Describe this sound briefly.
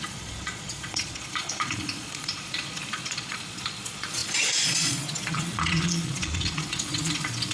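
Curry leaves crackling and sizzling in hot oil on a flat griddle.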